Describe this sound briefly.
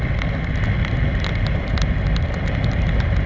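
Wind rushing over the microphone of a Piaggio X Evo 125 scooter riding on a wet road, growing steadily louder as it picks up speed.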